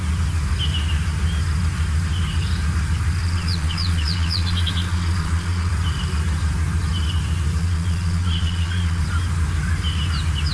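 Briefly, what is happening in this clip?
Wild birds calling over a steady low rumble.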